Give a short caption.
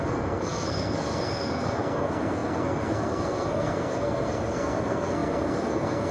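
MTR M-Train electric multiple unit heard from inside the carriage while running at speed between stations: a steady rumble of wheels on rail, with a hum that slowly drops in pitch.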